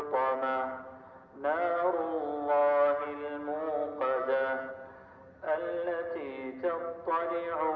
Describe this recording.
Appel à la prière de 18h21 - Mosquée Asker South - Askar - Bahrain